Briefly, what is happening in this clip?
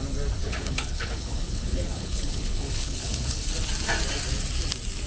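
Food sizzling on a hot ribbed steel griddle plate, a steady hiss, with a few light metal clicks from the cooking tools.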